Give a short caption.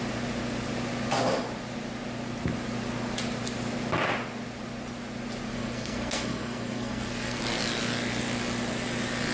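Electric pet clippers running with a steady hum.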